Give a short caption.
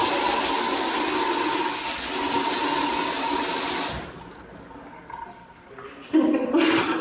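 Water from a single-lever bathroom faucet running steadily into a ceramic washbasin.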